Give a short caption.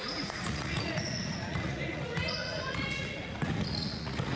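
Voices of players, coaches and spectators calling out in a reverberant gymnasium, with a basketball bouncing on the hardwood floor.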